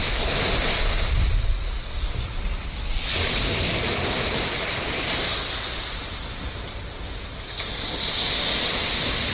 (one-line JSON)
{"title": "橋仔村, Beigan Township - Small beach", "date": "2014-10-15 12:58:00", "description": "Small village, Small beach, Sound of the waves, Birds singing", "latitude": "26.23", "longitude": "119.99", "altitude": "17", "timezone": "Asia/Taipei"}